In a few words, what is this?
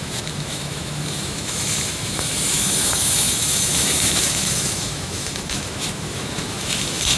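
skin scratching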